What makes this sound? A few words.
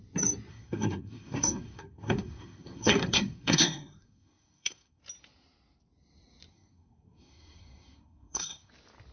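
metal hardware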